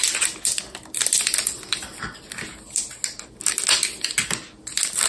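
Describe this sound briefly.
Foil-lined hockey card pack wrapper being handled and torn open, giving irregular crinkling and crackling.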